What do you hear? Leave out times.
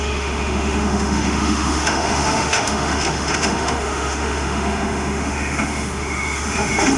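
Volvo wheeled excavator's diesel engine running steadily under working load.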